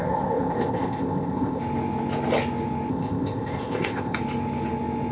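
A small cardboard gadget box being opened by hand, its inner tray slid out and handled: scattered light scrapes, rustles and taps, a sharper tap about two seconds in, over a steady low hum.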